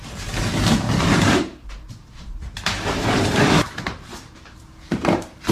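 Cardboard shipping box being handled and opened: two rough scraping, rubbing passes, the first about a second and a half long and the second about a second, then two short thumps near the end.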